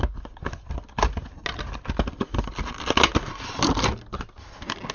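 Cardboard Funko Pop box being opened by hand: the top seal slit with a thin tool, then the clear plastic insert pulled out, with crinkling and rustling broken by many small clicks and taps.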